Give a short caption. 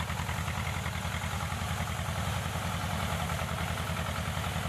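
Tractor engine running steadily with a fast, even beat as it drags a bundle of birch poles.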